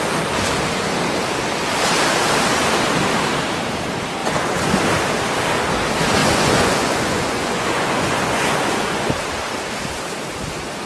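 Ocean surf: small waves breaking and washing up a sandy beach, a steady wash that swells as each wave breaks, then fades out near the end.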